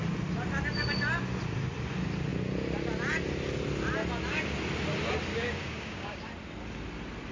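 Mercedes-Benz intercity coach engine running as the bus turns through a junction. The engine note climbs as it accelerates away from about two and a half seconds in, then fades near the end.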